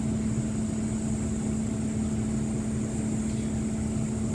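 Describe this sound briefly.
An engine running steadily at one even speed: a constant drone that holds the same pitch throughout, with a faint high whine above it.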